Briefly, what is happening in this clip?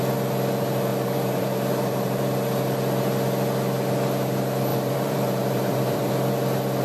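Cirrus SR20 light aircraft's six-cylinder piston engine and propeller running at a steady drone, one constant pitch with a hiss over it and no change in power.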